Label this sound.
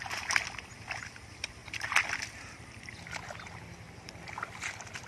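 splashing water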